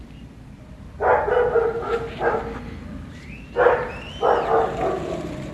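A dog barking four times, in two pairs, with a bird's short gliding chirps between the pairs.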